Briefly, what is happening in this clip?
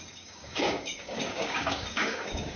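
A cow being milked by hand into an empty plastic bucket.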